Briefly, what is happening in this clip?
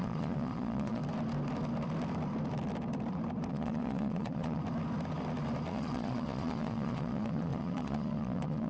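Ice-racing car engines revving up and down, heard from the trackside.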